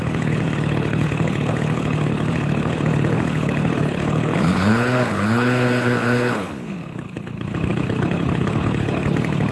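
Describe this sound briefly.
Ultra Stik RC airplane's 33cc two-stroke gas engine and propeller running steadily.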